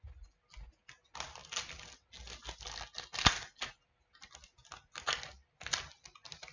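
A trading card pack being handled and opened: a quick, irregular run of rustling, crinkling scrapes and cards sliding against each other, with one sharp click about three and a half seconds in.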